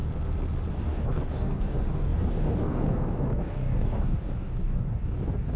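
Steady wind rush on the camera's microphone and the running noise of a motorcycle under way, heavy and low.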